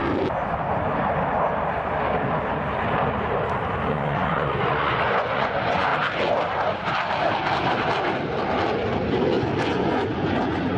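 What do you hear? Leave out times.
Jet engines of a formation of display jets flying overhead.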